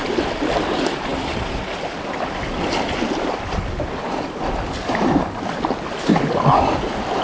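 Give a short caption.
Sea kayak moving through choppy sea: water rushing and splashing at the bow and around the paddle, with wind buffeting the microphone.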